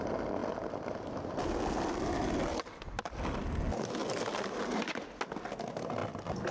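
Skateboard wheels rolling over rough street asphalt and pavers. From about two and a half seconds in there are several sharp clacks of the board popping and landing.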